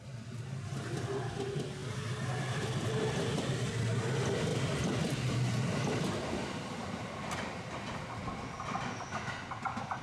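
A JR 209-series electric commuter train passing close by with a steady low rumble. The rumble is loudest a few seconds in and eases as the last car goes past, with wheels clacking over rail joints near the end.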